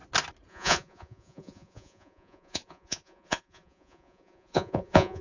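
Metal clinks and knocks of hand tools against the aluminium blower-motor housing of a Chinese diesel heater as the old motor bearings are worked out. About eight sharp clinks come in small clusters, and one a little over four and a half seconds in leaves a brief metallic ring.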